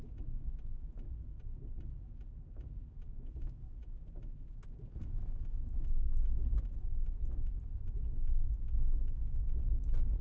Inside driving car in rain city stop n go
Field recording from inside the car of me driving in the city on different types of road (cobblestone, asphalt), You can hear the blinker/indicator often, I had to stop and accelerate a few times.
car, city, driving, field, inside, noise, raining, street, traffic, windshield, wiper